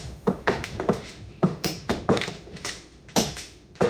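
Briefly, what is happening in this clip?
Mahjong tiles clacking on the table as they are drawn and discarded.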